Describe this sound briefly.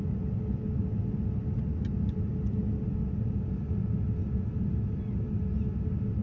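Airbus A350 cabin noise in flight: a steady low rumble of engines and airflow, with faint steady tones above it. A few light clicks are scattered through it.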